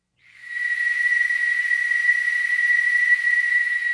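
A single high, breathy whistle note, starting about half a second in and held steady, with a lot of airy breath noise around it.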